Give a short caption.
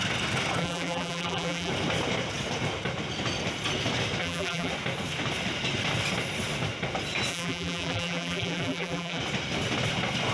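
Economy-class passenger coaches of a train rolling past close by: a steady rumble of wheels on rail, with irregular clicks and clatter as the wheels run over the rail joints.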